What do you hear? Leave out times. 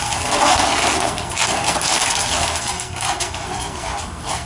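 A person chewing a mouthful of chili burger close to the microphone: irregular wet-sounding chewing with many small clicks and smacks.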